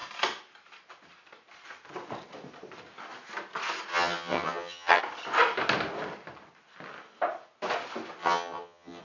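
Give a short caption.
Hands opening a cardboard product box on a tabletop: a run of short scrapes, rustles and taps of cardboard.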